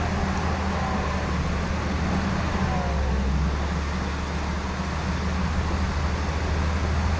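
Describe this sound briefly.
Jeep CJ5 engine running as the Jeep drives over a dirt desert trail.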